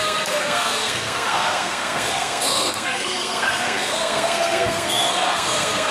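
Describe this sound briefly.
A basketball bouncing on a gym court, with voices of players and spectators talking over one another in a large hall.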